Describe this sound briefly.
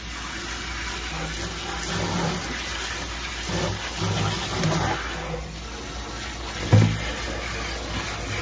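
Pull-down kitchen faucet sprayer running steadily, its spray hitting a wet Himalayan cat and splashing into a stainless steel sink.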